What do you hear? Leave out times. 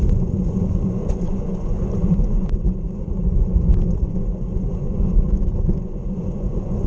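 Steady low rumble of wind buffeting the microphone of a camera on a moving bicycle at road speed, with a few faint clicks.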